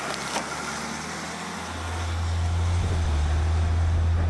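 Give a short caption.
A 2020 Chevy Silverado 1500's 3.0 Duramax inline-six turbodiesel running, heard at the exhaust tip.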